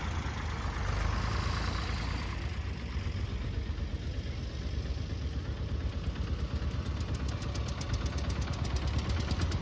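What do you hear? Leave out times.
Vintage tractor engines running as tractors drive past one after another.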